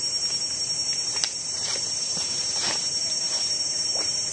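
Steady, high-pitched drone of a forest insect chorus, with a few faint clicks and rustles as the angler handles things at the water's edge.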